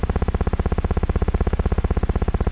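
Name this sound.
hum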